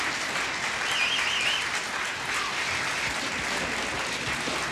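Audience applauding at the end of a jazz number, with a short, high, wavering whistle about a second in.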